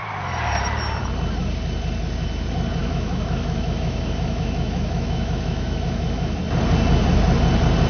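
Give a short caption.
Car engine idling.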